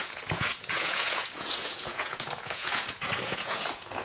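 Plastic packaging wrap rustling and crinkling as it is handled, in irregular short crackles.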